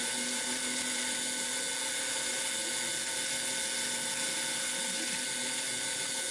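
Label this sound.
lathe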